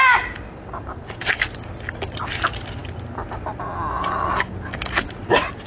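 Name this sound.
chicken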